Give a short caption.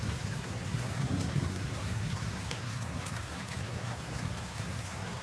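Steady rain falling.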